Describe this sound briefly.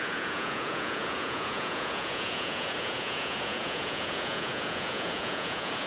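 Freefall wind rushing over the microphone: a loud, steady roar with a faint high whistle running through it.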